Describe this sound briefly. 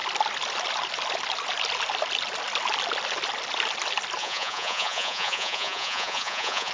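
Mountain valley stream, water flowing and trickling over rocks in a steady, even rush.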